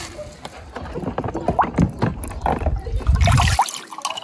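Water sloshing and splashing in a plastic tub as a hand stirs under the surface and lifts a small toy car out. The splashing is heaviest about three seconds in.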